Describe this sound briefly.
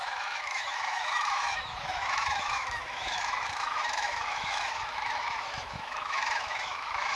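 A large flock of geese calling in flight, many overlapping honks merging into a steady chorus.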